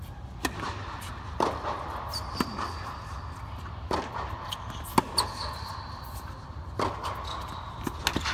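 A tennis rally on an indoor hard court: racquets hitting the ball and the ball bouncing, heard as about nine sharp knocks at irregular intervals of roughly half a second to a second and a half. A steady low hum runs underneath.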